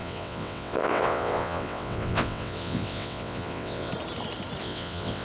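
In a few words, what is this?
knock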